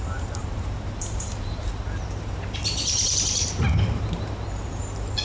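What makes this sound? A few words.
bird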